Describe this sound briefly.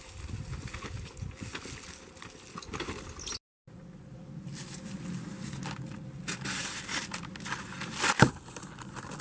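Paper sack of concrete mix being slit open and emptied into a plastic mixing tub: the paper crinkles and crumples while the dry mix pours out.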